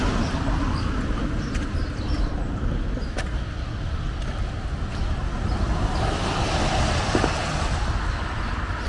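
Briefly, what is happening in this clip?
A car driving past on the wet street.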